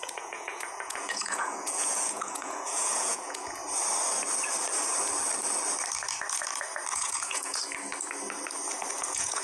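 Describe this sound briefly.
Close-miked ASMR sounds.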